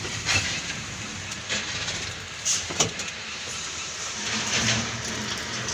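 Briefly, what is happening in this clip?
Heavy diesel engine running steadily.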